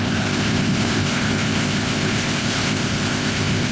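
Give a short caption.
Avro Lancaster's four Rolls-Royce Merlin V12 engines running together on the ground with propellers turning, a steady, even engine drone.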